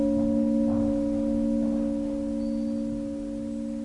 Church bells
bells, cathedral